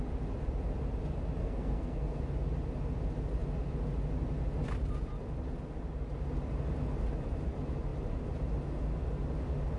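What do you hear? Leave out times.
Steady low road and engine rumble of a 1-ton truck driving at highway speed.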